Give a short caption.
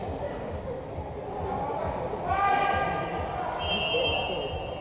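Volleyball being played in a large hall: repeated hits of hands on the ball and players calling and shouting.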